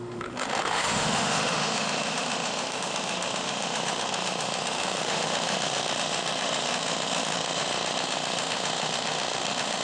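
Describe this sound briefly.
Cordless drill spinning over a Puch Maxi moped's 49 cc two-stroke engine with a steady whine.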